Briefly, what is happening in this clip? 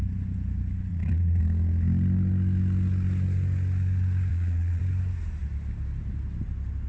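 Narrowboat diesel engine running steadily at low revs with an even beat.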